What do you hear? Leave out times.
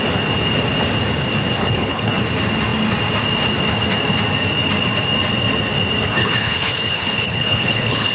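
Norfolk Southern intermodal freight cars rolling past, the wheels running with a steady rumble and a single high wheel-flange squeal from the curve.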